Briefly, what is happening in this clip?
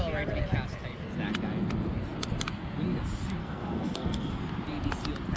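Indistinct chatter of several people over a steady low rumble, with frequent sharp pops and clicks from a small driftwood campfire crackling.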